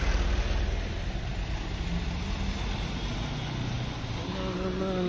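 Street traffic noise from moving along a road, a steady roar with a heavy low rumble, strongest in the first second. Near the end a pitched tone with several overtones comes in and slides slowly lower.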